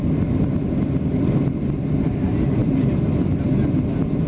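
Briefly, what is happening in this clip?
Steady engine and airflow noise inside the cabin of a Boeing 737-700 during the climb after takeoff, its CFM56-7B turbofans at climb thrust; a low, even rumble with no change in level.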